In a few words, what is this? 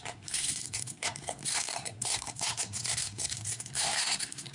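foil wrapper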